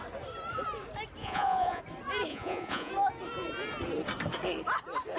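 Several children's excited voices overlapping, with high rising and falling squeals and laughter, as children play on a playground swing.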